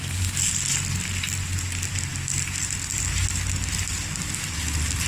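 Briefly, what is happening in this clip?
Takoyaki balls frying in an electric takoyaki grill plate, sizzling with many small crackles.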